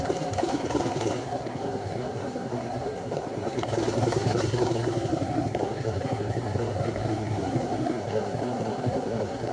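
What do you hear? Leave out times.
Two Class 25 diesel locomotives, each with a Sulzer six-cylinder engine, working in tandem as they haul a passenger train slowly past.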